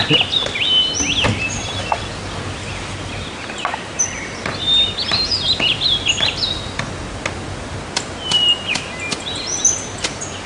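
Birds chirping in short, high notes that bend in pitch, scattered throughout, over a steady outdoor background hiss, with occasional sharp clicks.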